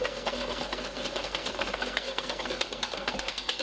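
Whisk beating thick beer batter of flour and beer in a stainless-steel mixing bowl: a fast, even run of clicks and scrapes as the wires strike the metal.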